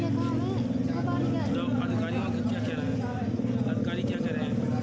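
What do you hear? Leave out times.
People talking over a steady low hum, like a running engine.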